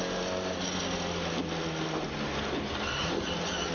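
Ford Escort RS2000 Mk2 rally car's four-cylinder engine running hard, heard from inside the cabin with steady road and tyre noise, as the car slows from high speed.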